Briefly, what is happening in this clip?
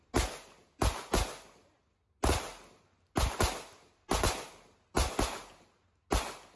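Two handguns firing single aimed shots at an uneven, unhurried pace, about fourteen shots with several in quick pairs, each shot trailing off in a brief echo.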